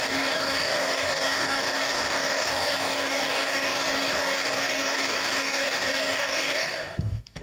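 Handheld hair dryer blowing steadily, with a constant motor hum, as it heats a craft-foam strip wound on a stick to set it into a spiral. It switches off about six and a half seconds in, followed by a short knock.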